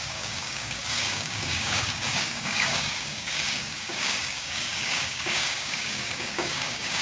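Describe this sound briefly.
Khoa (mawa) sizzling in ghee in a nonstick pan while a wooden spatula stirs and scrapes it.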